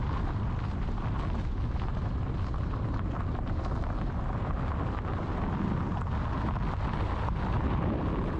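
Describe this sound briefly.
Steady rumble of a vehicle driving, with heavy wind buffeting on the microphone over the road noise.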